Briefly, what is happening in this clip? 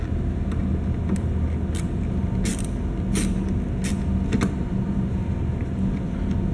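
Screwdriver tightening a hose clamp on a plastic hose.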